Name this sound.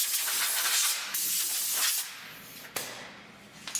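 spray nozzle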